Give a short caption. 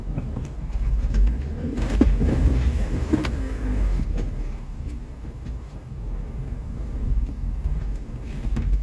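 Jeep Wrangler running off-road, heard from inside the cab: a low engine and drivetrain rumble.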